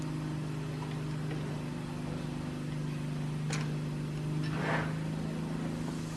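Steady machinery hum, with a single light metallic clink about three and a half seconds in and a short scrape about a second later as the cast-iron engine part is handled.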